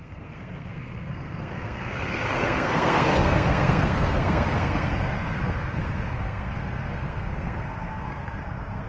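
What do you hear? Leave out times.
Rockwell B-1B Lancer's four afterburning turbofan engines at full afterburner on takeoff.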